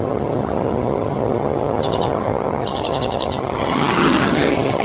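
Prairie falcon stooping low over the rock: a loud rushing whoosh of air swells and fades about four seconds in, over a steady wind hiss. Before it come two short, rapid, high-pitched chipping trills, about two and three seconds in.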